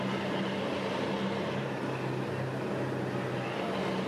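RNLI all-weather lifeboat's diesel engines running with a steady drone, over the rush of water churning and pouring from the stern.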